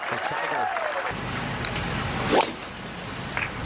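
A golf club striking the ball on a tee shot: one sharp crack about two and a half seconds in, over a steady outdoor hiss.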